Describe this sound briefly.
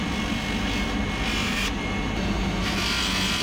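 Two sharp clicks.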